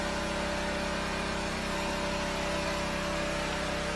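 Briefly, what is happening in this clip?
13-horsepower high-pressure sewer jetter's engine running steadily under load while jetting a drain line.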